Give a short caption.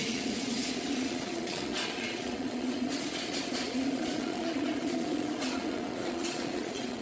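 Steady hum of a running hydraulic press brake, with a few light metal clinks scattered through it.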